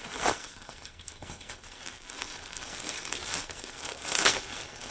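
Plastic mailer bag crinkling as it is handled and opened, with two louder rustles, about half a second in and again near the end.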